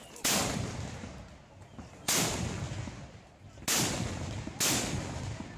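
Mascoli, small iron gunpowder mortars set in a row on the ground, firing one after another. There are five loud single bangs about one to two seconds apart, each trailing off in a short echo.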